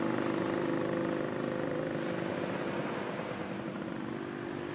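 Jet engines of a Boeing 737 climbing away after takeoff: a steady roar with a humming drone, slowly fading as the airliner moves off.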